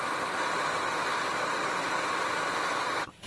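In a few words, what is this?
gas torch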